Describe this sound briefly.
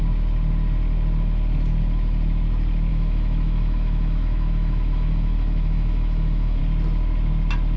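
Kubota U10 mini excavator's diesel engine running steadily as the machine lifts an emptied heating-oil tank out of the ground on a strap.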